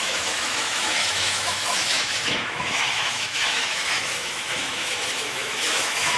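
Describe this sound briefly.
Water jet from a portable 12V pump's spray gun hissing as it hits a foam-covered scooter and rinses the snow foam off.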